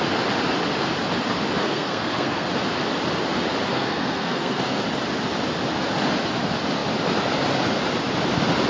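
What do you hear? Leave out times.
Four Mile Creek in flood.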